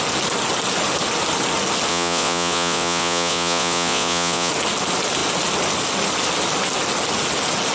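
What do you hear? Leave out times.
Steady rain from a recorded rain-sound background track.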